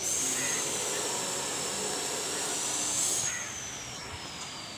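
A loud hiss that starts suddenly and cuts off after about three seconds, with a thin high whistle-like tone under it that drifts slowly lower and lingers faintly after the hiss stops.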